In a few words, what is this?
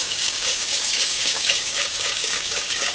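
water tap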